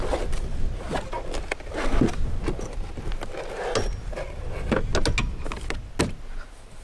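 Plastic and metal clicks and knocks as a grass-catcher bag's frame is fitted onto the rear of a cordless lawn mower and its rear flap is lifted, with rustling of the bag's fabric between them. A low rumble underneath eases off in the second half.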